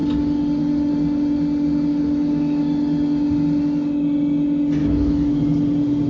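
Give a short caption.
Steady, even machine hum of a diesel injector test bench running, one constant pitch throughout. A few sharp metal clicks and low knocks as a part is handled in the bench's clamp.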